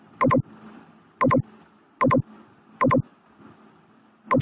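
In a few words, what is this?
computer mouse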